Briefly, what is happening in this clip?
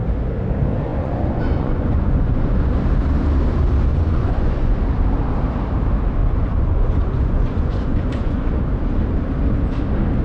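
Train running on the tracks close by.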